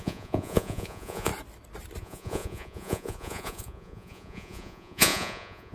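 A microfibre cloth wiping and rubbing metal shavings off freshly drilled holes in sheet-metal bodywork: a run of light scrapes, rustles and small clicks, then a single sharp knock about five seconds in.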